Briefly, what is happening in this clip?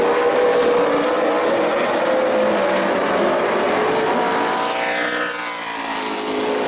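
Super late model stock cars racing on a short oval, their V8 engines running hard. The pack sweeps past again and again, the engine note dipping and rising with each pass.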